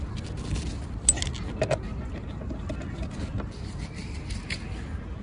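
A few light metallic clinks of small steel engine parts being handled on a diesel cylinder head, as a camshaft bearing cap is taken off. The sharpest clinks come about one and one and a half seconds in, over a steady low rumble.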